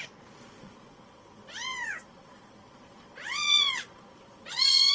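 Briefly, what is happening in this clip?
A baby kitten mewing.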